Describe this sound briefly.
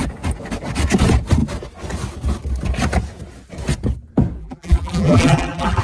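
Trunk lining and trim being handled close to the microphone.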